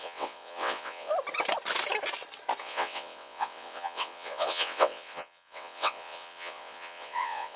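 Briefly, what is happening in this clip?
People eating tteokbokki with chopsticks: a run of small clicks and taps of wooden chopsticks against bowls and the plastic tub, mixed with chewing and slurping mouth sounds.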